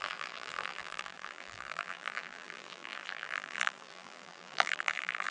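Hot water poured from a small metal camping pot into a collapsible cup of coffee, splashing and fizzing as the coffee froths up. The pour stops about three and a half seconds in, and a second short splash comes about a second later.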